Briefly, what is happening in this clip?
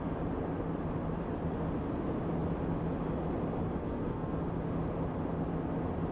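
Steady road and engine noise inside a moving car's cabin, with a constant low hum.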